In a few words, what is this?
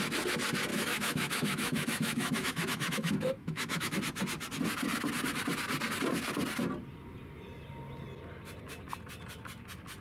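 sanding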